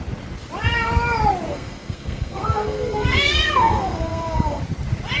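Domestic cats in a fight standoff yowling at each other with angry threat calls: three long, wavering cries that rise and fall in pitch, each lasting a second or two, the last starting near the end.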